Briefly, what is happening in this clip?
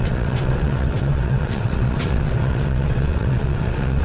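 Yurikamome rubber-tyred automated guideway train running along its elevated track, heard from inside the car: a steady low rumble of running noise with scattered light clicks.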